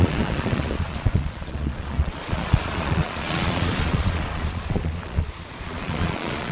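Small lake waves washing and breaking onto a rocky, icy shore, with gusty wind rumbling on the microphone.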